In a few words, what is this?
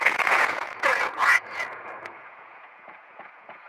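car tyres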